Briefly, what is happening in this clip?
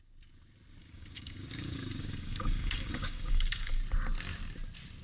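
Off-road trail motorcycle engine running and revving up and down while riding a rough trail, with knocks and clattering from the bike and stones under the tyres.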